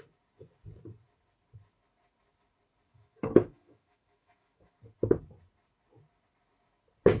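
Three sharp knocks about two seconds apart, the last followed closely by a smaller one, with a few faint ticks before them over a faint steady hum.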